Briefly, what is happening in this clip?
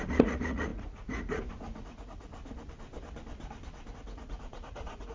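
Junior hacksaw cutting through a thin clear plastic rod with quick back-and-forth strokes.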